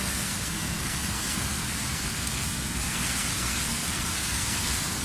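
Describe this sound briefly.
Strong wind gusting over the microphone: a fluctuating low rumble under a steady rushing hiss.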